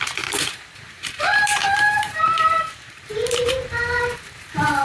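A female voice singing a few long, held notes in the background, with a few light clicks near the start.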